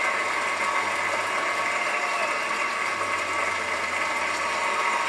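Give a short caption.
Arena audience applauding steadily, a dense even clatter of clapping.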